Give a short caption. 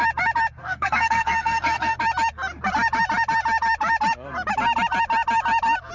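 Dense chorus of geese honking, high-pitched and continuous.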